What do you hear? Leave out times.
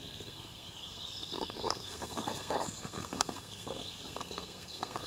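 Woodland ambience: small birds chirping and twittering throughout.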